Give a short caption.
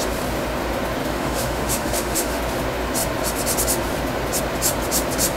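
Felt-tip marker scratching faintly on paper as letters are colored in, in runs of quick back-and-forth strokes broken by short pauses.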